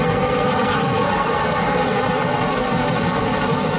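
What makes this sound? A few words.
helicopter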